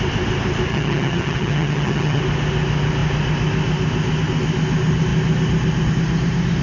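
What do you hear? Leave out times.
Diesel-electric multiple unit (DEMU) coaches rolling past along the platform: a steady rumble of wheels on rail with a low diesel engine hum.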